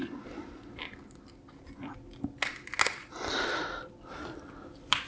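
Printed plastic support material being broken off a 3D-printed part: several sharp snaps and cracks, with a crunching scrape of plastic about midway.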